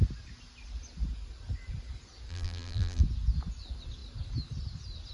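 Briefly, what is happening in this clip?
Small birds chirping in short, high notes throughout.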